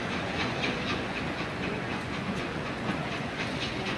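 Steam-hauled passenger train pulling away: a steady rumble of the coaches on the track with a regular beat about two to three times a second and a hiss of steam.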